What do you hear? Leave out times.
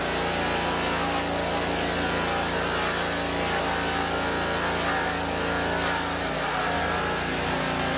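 High-speed handheld rotary sander and polisher running against a stainless steel tank, a steady machine whine whose pitch shifts several times.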